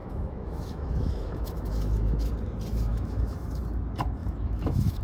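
Scattered knocks and clicks of metal parts being shifted as a seized rear shock absorber is worked out of a motorcycle frame, over a steady low rumble. The sharpest two knocks come near the end.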